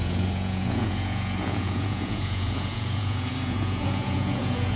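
Backpack brush cutter's small engine running steadily at working speed, its nylon-line trimmer head whirring through grass.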